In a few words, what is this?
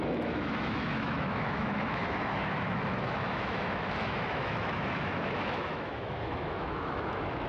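jet engine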